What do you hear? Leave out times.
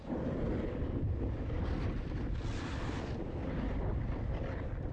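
Wind rushing over an action-camera microphone during a snowboard descent, with the board's edge scraping over packed snow in swelling surges as it turns.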